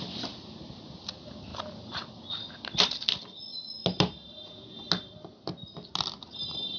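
Small plastic cream jars and their screw-on lids being opened, handled and set down on a table: scattered clicks and taps of plastic, with a crackle of torn wrapping. The loudest cluster of clicks comes about three seconds in, with more sharp taps near four and six seconds.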